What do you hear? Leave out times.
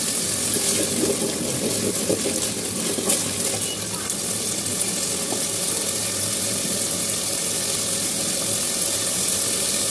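Hot oil sizzling steadily in a cooking pot.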